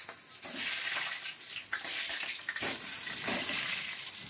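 Whole peeled potatoes going one by one into hot oil in a steel kadhai, the oil sizzling loudly, with a fresh surge of sizzling as each potato goes in, about a second in and again near three seconds.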